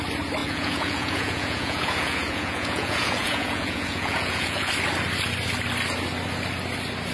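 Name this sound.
ambient noise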